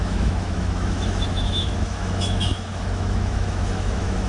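Engine and road noise inside a moving vehicle's cabin: a steady low hum under tyre and wind noise, with a brief dip just before 3 s. A few short high chirps sound between about one and three seconds in.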